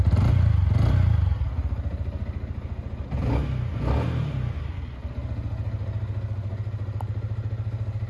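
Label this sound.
motorcycle engine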